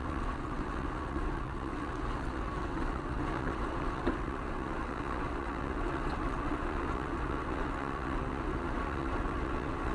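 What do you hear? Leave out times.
Steady road and tyre noise of a car driving on a wet highway, heard from inside the cabin.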